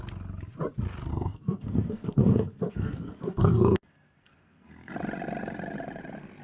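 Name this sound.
lion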